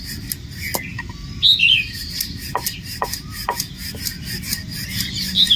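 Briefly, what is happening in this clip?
Wooden rolling pin rolling out stuffed paratha dough on a wooden board: a steady soft rubbing broken by sharp clicks and knocks, many in quick succession late on. Birds chirp now and then in the background over a steady high-pitched tone.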